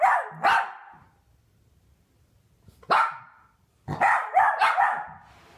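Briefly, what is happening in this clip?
Dachshund barking in alarm at fireworks: about a dozen sharp barks, some single and some in quick runs of two or three.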